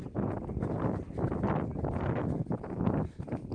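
Jogging footfalls, about three a second, with wind rumbling on the microphone of a phone carried by a runner.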